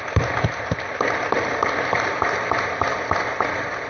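Audience applauding in a large hall, with one person's claps standing out close to the microphone at about three a second; the applause fades toward the end.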